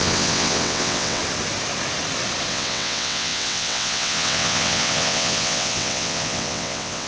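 Sea swell breaking and washing in around concrete tetrapod breakwater blocks, a continuous rushing surf that eases slightly near the end.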